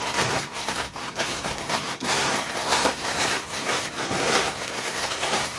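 Vanilla wafer cookies being crushed by hand inside a plastic bag: an irregular run of plastic crinkling and crunching cookie.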